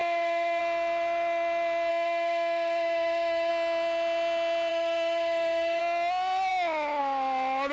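A radio football commentator's long goal cry: one shouted note held at a steady pitch for about seven seconds, then sliding down in pitch near the end.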